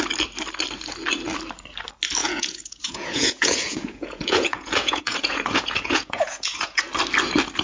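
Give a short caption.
Close-miked chewing and crunching of food by a person eating, a steady run of small wet clicks and crunches with a couple of short pauses.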